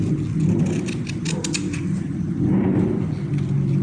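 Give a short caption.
Scissors snipping through sheer ribbon as its ends are cut on the diagonal, with soft rustling of the ribbon and a few small clicks of the blades.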